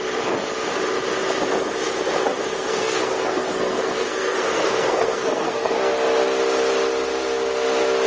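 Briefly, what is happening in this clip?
Outboard motor of an 18 ft alloy long boat running under way at a steady cruising speed, a constant droning note over wind and water rush.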